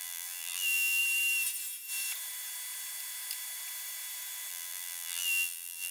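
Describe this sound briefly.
Table saw running with dust extraction, crosscutting small blocks off a wooden strip: about eight short cuts, each adding a brief higher whine over the steady noise of the spinning blade.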